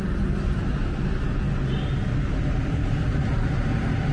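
Steady low rumble of city street traffic, with no single event standing out.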